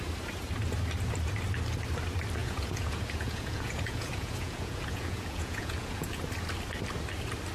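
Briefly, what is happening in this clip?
Several cats eating wet flaked tuna in gravy from paper plates: faint, irregular wet licking, lapping and chewing clicks.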